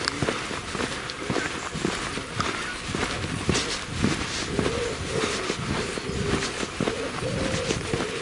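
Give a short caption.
Footsteps of a walker on a tarmac lane, steady walking steps close to the microphone.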